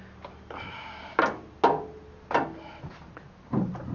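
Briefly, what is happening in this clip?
Sheet-metal body of a microwave oven being handled: three sharp clanks that ring briefly.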